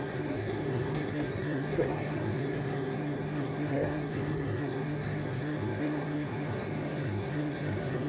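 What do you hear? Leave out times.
Aquarium air pump humming steadily, a buzzing drone with many overtones.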